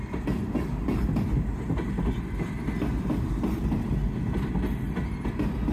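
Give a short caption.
Open-top freight hopper cars rolling past close by: a steady rumble of steel wheels on rail, with a quick run of clicks and knocks as the wheels pass over rail joints.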